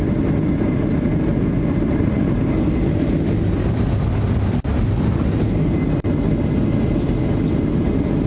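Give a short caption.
Cabin noise of a Boeing 737-800 rolling slowly on the ground, its CFM56 turbofan engines running steadily at low power, heard as an even low rumble.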